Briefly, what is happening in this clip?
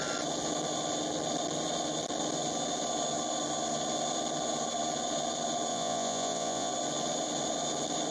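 Multirotor drone's motors and propellers whining steadily.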